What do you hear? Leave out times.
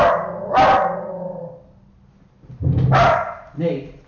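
A dog barking loudly in groups.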